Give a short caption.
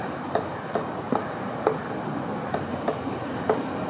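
Pileated woodpecker pecking at a tree trunk.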